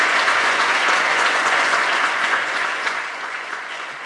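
Audience applauding, a dense patter of many hands clapping that begins to die down about two and a half seconds in.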